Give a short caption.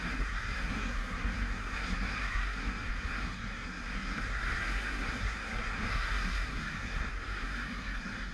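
Arctic Cat M8000 snowmobile's 800 two-stroke twin engine, heard from the rider's helmet, revving up and down as it ploughs through deep snow.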